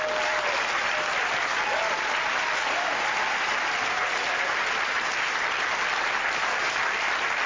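Small theatre audience applauding steadily, with a few voices among the clapping.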